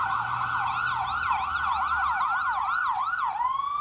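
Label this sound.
fire truck siren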